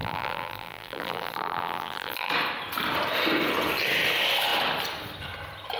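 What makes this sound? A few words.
bamboo raft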